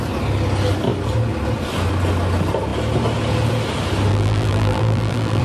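Backhoe loader's diesel engine running under load, its speed rising and falling every second or so as the front bucket pushes and spreads crushed stone, with a rough scraping of the stone under the bucket.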